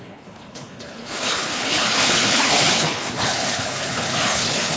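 Compressed air hissing steadily from a pneumatic tool's air line, starting about a second in after a couple of small clicks.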